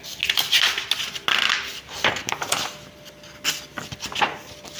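Paper pages of a printed booklet rustling and crinkling as a page is handled and turned, in several short irregular bursts, with a softer swish near the end.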